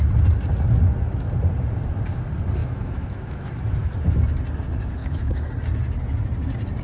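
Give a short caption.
Road noise inside a moving car's cabin: a steady low rumble.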